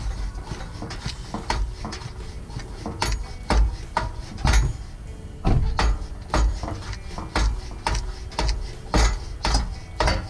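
Irregular metallic knocking and rattling from the 2010 Ford F-150's exhaust system, sharp knocks with a low thump about twice a second: the rattle that appeared after the truck's shop repair.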